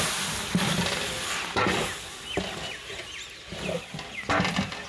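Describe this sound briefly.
Wooden spoon stirring chicken and green peas frying in a large aluminium pot, with sizzling and irregular knocks and scrapes of the spoon against the pot.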